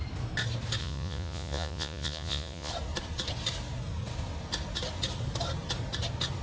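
Metal spatula clanking and scraping against a wok in quick, irregular strokes, over a steady low rumble.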